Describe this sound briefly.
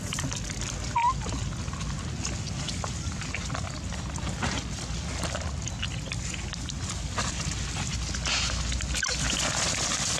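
Long-tailed macaques crowding around a feeding hand, making scattered small clicks and rustles.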